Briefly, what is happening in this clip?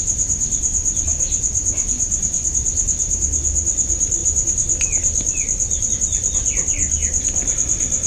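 Crickets chirping steadily: a high, even trill that pulses rapidly and never stops.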